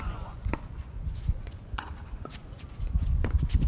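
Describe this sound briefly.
Pickleball paddles hitting a hollow plastic ball: sharp pops scattered irregularly, from the near court and the courts around it, over the chatter of players' voices and a low rumble.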